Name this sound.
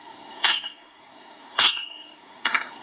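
hammer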